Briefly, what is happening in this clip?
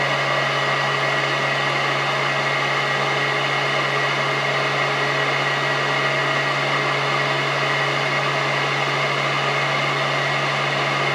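Royal Metal 8200 all-metal upright vacuum cleaner's motor and fan running steadily at full speed with a constant high tone.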